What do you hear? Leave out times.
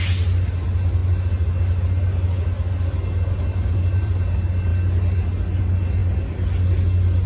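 Freight cars of a Union Pacific manifest train rolling past at close range: a steady rumble of steel wheels on the rails.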